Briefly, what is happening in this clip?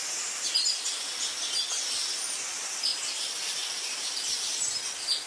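Birds chirping.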